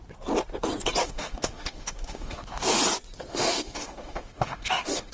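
Close-miked eating sounds from a bowl of instant noodles: wet chewing and a string of short noisy slurps, the longest and loudest about two and a half seconds in.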